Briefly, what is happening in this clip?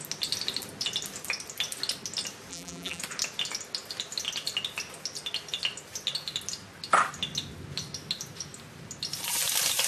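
Oil sizzling and crackling in a hot wok, starting suddenly as the oil hits the pan.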